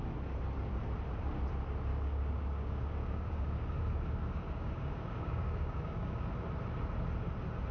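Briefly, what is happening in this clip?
A boat's engine running steadily under way, its pitch shifting up and down a few times.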